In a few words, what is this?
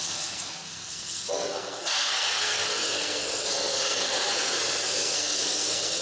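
hiss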